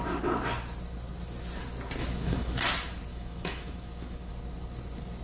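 Pencil scratching on paper along a clear plastic pattern ruler, with the ruler sliding on the sheet and a sharp plastic clack about two and a half seconds in as it is shifted and set down. A few softer taps follow.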